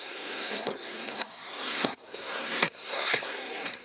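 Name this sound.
pencil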